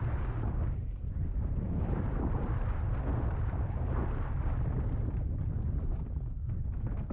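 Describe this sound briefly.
Loud wind buffeting on a helmet-mounted camera's microphone during a fast downhill mountain bike descent, mixed with tyres on dirt.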